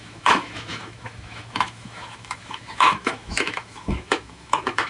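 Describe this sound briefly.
Mouth chewing and crunching a mouthful of Warheads sour hard candies: irregular sharp crunches.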